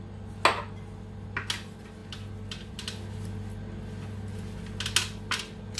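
Metal spoon clinking on a glass jar and a metal baking sheet as minced garlic is scooped onto the pan and spread around with a silicone basting brush: a handful of sharp clinks and knocks, the loudest near the end. A steady low hum runs underneath.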